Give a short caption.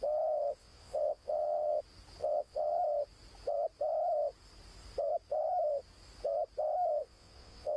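Spotted dove cooing.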